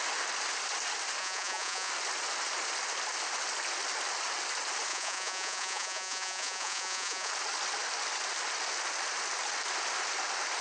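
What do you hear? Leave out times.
Heavy rain pouring steadily onto evergreen trees and the ground, a dense, even hiss that holds at the same level throughout.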